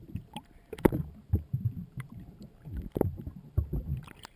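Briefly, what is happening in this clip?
Water sloshing and gurgling around a camera held just under the surface beside a kayak's hull, with irregular knocks and splashes.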